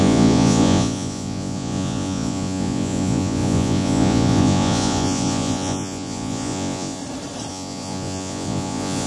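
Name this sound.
freight train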